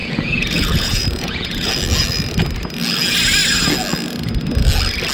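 Small 1000-size spinning reel working under load, its mechanism clicking as a hooked striped bass pulls line, with irregular handling bumps.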